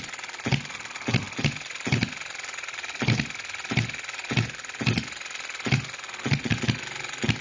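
Scale hit-and-miss model engine, a 3.4 cc four-stroke petrol engine, running: sharp firing pops about twice a second, unevenly spaced and sometimes in quick pairs, over a steady light mechanical rattle. It is running quite fast on its first run.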